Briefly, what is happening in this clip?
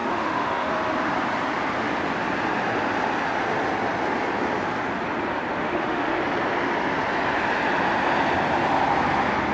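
Airbus A340-600 airliner's four Rolls-Royce Trent 556 turbofan engines in a steady rushing drone as it lands and rolls out along the runway.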